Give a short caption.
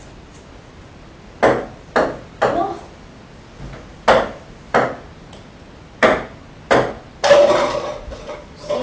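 Ping pong balls bouncing on a wooden tabletop.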